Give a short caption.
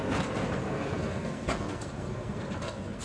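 Electric narrow-gauge railcar of the Bex–Villars–Bretaye railway approaching and passing on street track.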